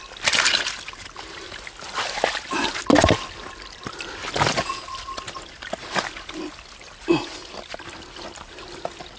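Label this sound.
bell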